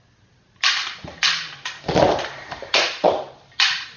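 A rapid, unevenly spaced string of about six sharp gunshot cracks from a toy pistol, starting about a second in, each dying away quickly.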